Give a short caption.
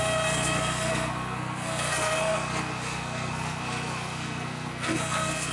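Small gasoline engine running steadily, driving the saw blades of a bamboo-halving machine.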